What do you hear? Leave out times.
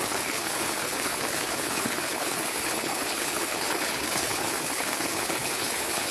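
Steady monsoon-season rain falling, an even hiss with a few sharper drop ticks.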